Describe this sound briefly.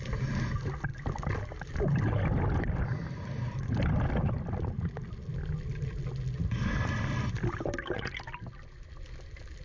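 A scuba diver's regulator breathing underwater.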